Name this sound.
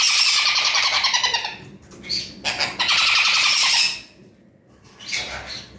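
parrot chick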